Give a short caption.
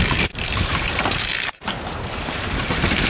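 Mountain bikes riding past on a dirt trail, tyres rushing and scraping over dry ground and pine litter, in several short takes that cut off abruptly.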